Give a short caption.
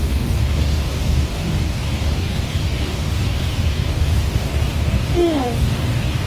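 Steady background hiss with a low rumble underneath.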